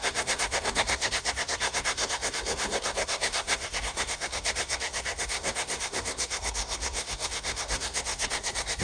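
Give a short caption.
Green abrasive scouring pad scrubbed back and forth in quick, even strokes over the rusty slideways of a small metal lathe, wiping off rust residue loosened by rust-dissolver gel. Faint.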